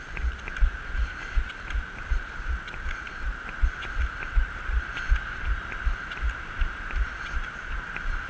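Deep, even thumping at about three beats a second, the jolting rhythm of running on crutches, over a steady high hum.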